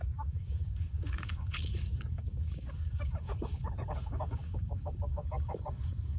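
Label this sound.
chicken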